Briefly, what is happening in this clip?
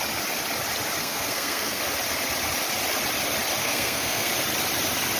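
Shallow mountain stream cascading fast over bare rock slabs, a steady rushing of water.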